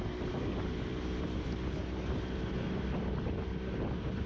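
Outboard motor on a small fishing boat running steadily at speed, with water rushing past the hull and wind buffeting the microphone.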